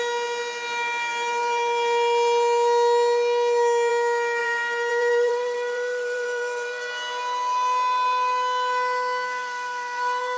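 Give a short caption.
Router running with a steady high-pitched whine as it cuts the binding channel around the edge of a guitar body in a binding-cutter jig; the pitch wavers slightly now and then.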